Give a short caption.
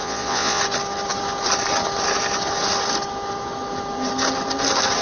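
Paper towel rustling and crinkling in irregular bursts as fingers wipe and handle a small metal optical filter housing, over a faint steady whine.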